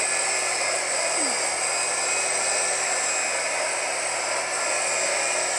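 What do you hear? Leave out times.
Corded electric string trimmer running steadily, its nylon line cutting through grass.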